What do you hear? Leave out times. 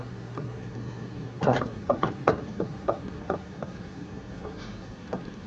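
Water drops pattering during a thunderstorm.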